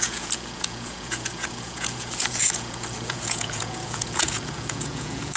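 Small clicks and scrapes of fingertips and fingernails working a laptop speaker cable connector loose on the motherboard: a dozen or so scattered ticks, the loudest near the end, over a steady low hum.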